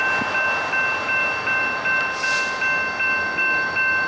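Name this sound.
crossing bell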